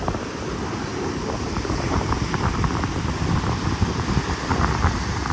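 Wind buffeting the microphone over a steady wash of surf, with scattered faint ticks.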